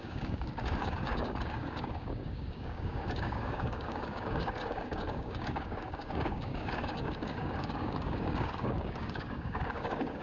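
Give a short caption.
Wind rushing over the microphone of a moving electric mountain bike, with the tyres rumbling and the bike rattling over a rough, stony track in frequent small knocks.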